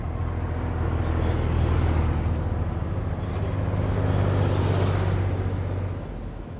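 Vintage tractor engines running as the tractors drive past along the road. The engine note is loudest about five seconds in and drops away soon after.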